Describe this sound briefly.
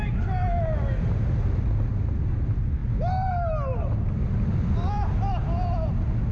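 Steel launched roller coaster train running at speed, with a steady loud roar of wind and track rumble.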